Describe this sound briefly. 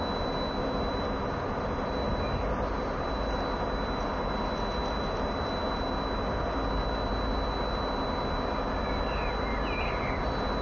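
TEP70BS diesel passenger locomotive approaching slowly with its train, its diesel engine running with a steady low rumble.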